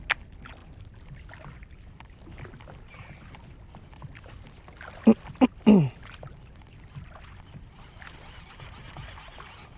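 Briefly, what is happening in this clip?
Steady wind and water noise on a small open fishing boat.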